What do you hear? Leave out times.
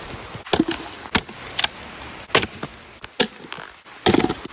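Splitting axe striking and splitting wooden rounds.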